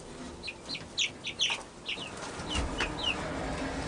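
Young chicks peeping: short, high, downward-sliding chirps, repeated irregularly. A single light knock comes about three seconds in.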